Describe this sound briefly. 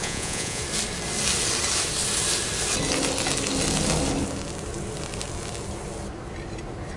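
Bok choy sizzling on a hot steel teppanyaki griddle as it is turned with a spatula and fork.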